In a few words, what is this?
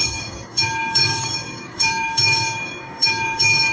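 crossing bell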